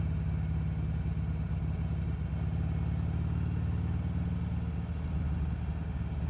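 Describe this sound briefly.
Harley-Davidson Sportster's air-cooled V-twin engine running loud and close.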